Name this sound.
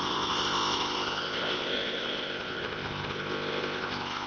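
tractor engine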